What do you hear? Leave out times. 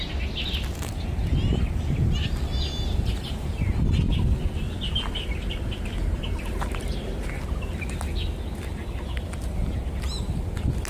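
Birds chirping.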